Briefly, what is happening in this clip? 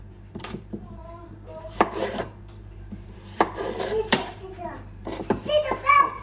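Chef's knife cutting through zucchini onto a cutting board: about half a dozen sharp knocks at an uneven pace as the blade hits the board. Children's voices in the background.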